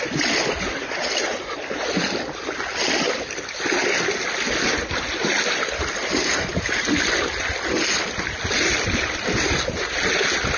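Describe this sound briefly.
Muddy floodwater sloshing and splashing, with wind buffeting the phone's microphone and making irregular crackles.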